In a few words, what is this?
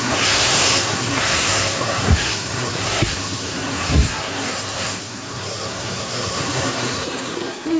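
hand dryer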